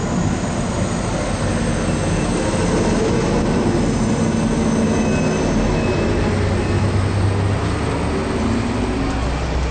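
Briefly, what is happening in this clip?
A subway train passing close by.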